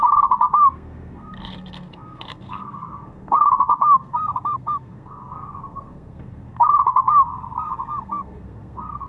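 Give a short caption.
Zebra dove (perkutut) cooing.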